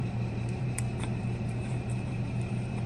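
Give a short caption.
Steady low mechanical hum, with a few faint light ticks.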